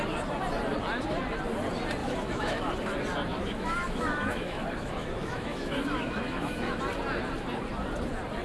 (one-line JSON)
{"title": "cologne, domplatte, weihnachtsmarkt", "date": "2008-12-23 17:25:00", "description": "weihnachtsmarkt ambience auf der domplatte abends.drehorgelklänge und kirchglocken im regen, fröhlichen treiben zahlreicher glühweinkonsumenten zwischen diversen fress- und accessoirständen\nsoundmap nrw - weihnachts special - der ganz normale wahnsinn\nsocial ambiences/ listen to the people - in & outdoor nearfield recordings", "latitude": "50.94", "longitude": "6.96", "altitude": "62", "timezone": "Europe/Berlin"}